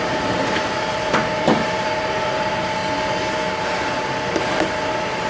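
A steady mechanical hum holding two constant tones, with a few short sharp pops; the loudest pop comes about four and a half seconds in.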